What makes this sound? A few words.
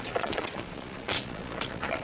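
clicks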